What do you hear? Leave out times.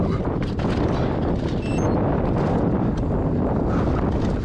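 Wind buffeting the microphone of a mountain bike rider descending a dirt trail at speed, over the rumble of knobby tyres on packed dirt and small knocks and rattles from the bike.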